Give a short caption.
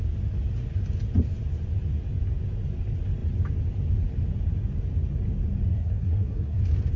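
Steady low rumble of a car driving slowly, heard from inside the cabin: engine and tyre noise, with a couple of faint knocks.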